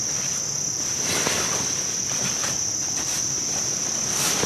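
Steady, high-pitched trilling of insects, one unbroken tone, with a few faint rustles of nylon hammock fabric being handled.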